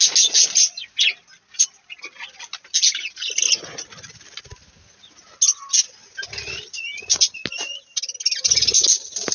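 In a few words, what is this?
budgerigar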